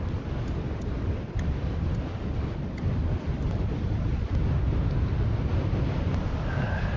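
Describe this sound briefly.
Strong wind buffeting the microphone, a loud steady rumble, with many faint sharp clicks scattered throughout.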